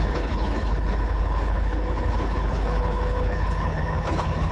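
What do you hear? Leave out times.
An EMD 16-645 two-stroke locomotive diesel running hard with a deep drone and a high whine that rises slightly.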